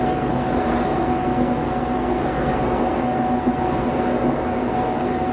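Steady machine hum with a constant, even whine above it, from equipment running in a laboratory room; it does not change, then stops abruptly at the end.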